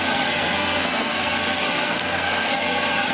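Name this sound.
machine hum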